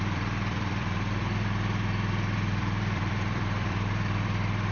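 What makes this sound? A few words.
ride-on mower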